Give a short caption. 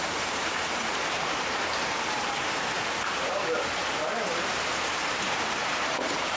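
Steady fizzing hiss of nitric acid reacting with a cut-open lithium polymer (LiPo) pouch cell.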